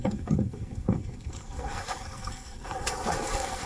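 A few knocks of a net pole against a wooden boat hull, then water splashing and sloshing as a person climbs from the water into the boat, with one loud knock on the hull a little after three seconds in.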